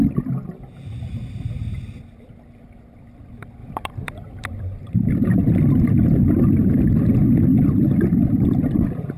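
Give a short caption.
Scuba diver breathing through an open-circuit regulator close to the microphone.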